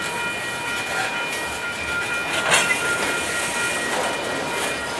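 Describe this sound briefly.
Union Pacific freight cars rolling past during switching, steel wheels clattering on the rails, with a thin steady high squeal running through much of it.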